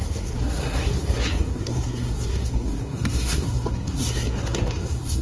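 A steady low hum with a few faint, light clicks and rubs scattered through it.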